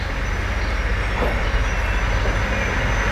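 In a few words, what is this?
rumble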